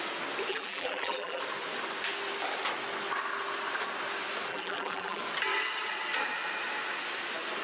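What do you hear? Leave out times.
Injection moulding machine running with a steady mechanical noise while a crate mould opens and closes. Several sharp metallic clanks and knocks come as the mould parts and the crate is pushed free by the mould's corner hooks.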